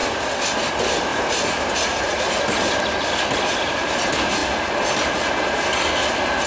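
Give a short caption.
Freight train of open gondola wagons rolling past, the wheels clicking over rail joints with a thin steady squeal above the rumble.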